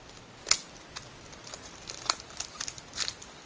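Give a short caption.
Clear plastic shrink wrap being picked at and torn off a Blu-ray case by hand: scattered crinkles and sharp crackles, some in quick clusters, over a steady background hiss.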